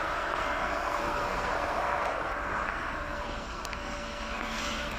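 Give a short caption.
Distant jet airliner engines at takeoff power, a steady rushing noise with a faint held tone underneath, broken by a few sharp clicks.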